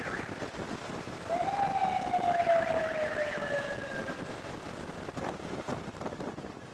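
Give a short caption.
Open jeeps driving through a road tunnel, their engines echoing.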